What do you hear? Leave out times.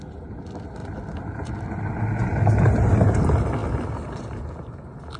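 A car passes close by on a gravel road.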